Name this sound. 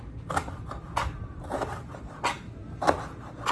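knife chopping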